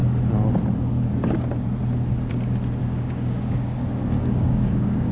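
A steady low mechanical hum, with a few light clicks and taps from hands handling small parts.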